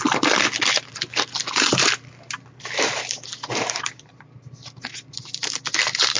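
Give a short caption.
Foil trading card pack wrappers being torn open and crinkled by hand, in irregular bursts of rustling with short pauses between packs.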